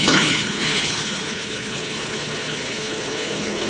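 Several go-kart engines running as the karts race around a dirt track. The sound fades somewhat in the middle and grows louder near the end as the pack comes back toward the microphone.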